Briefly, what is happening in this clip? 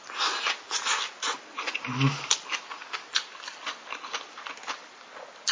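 Close-miked chewing of kimchi and rice: wet, crisp crunching and smacking mouth sounds.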